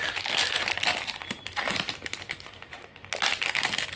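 Clear plastic wrap crinkling and rustling as it is handled and pulled off, with one sharper crackle about three and a half seconds in.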